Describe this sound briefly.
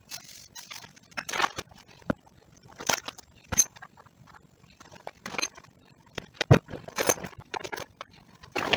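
Scattered clicks and rustles from handling a bowl of blueberries.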